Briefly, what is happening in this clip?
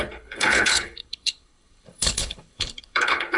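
Brass radiator valve fittings clinking and scraping as they are handled and screwed together, in irregular bursts.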